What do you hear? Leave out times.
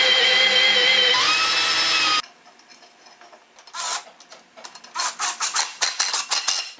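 A string of metalworking machine sounds in short segments that start and stop abruptly. They include a metal lathe's cutting tool turning steel and an angle grinder with a flap disc grinding steel clamped in a vise.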